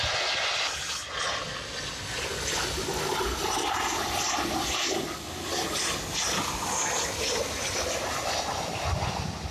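Twin-jet airliner on final approach passing low overhead, its engines making a steady rushing jet noise. Gusts of wind buffet the microphone.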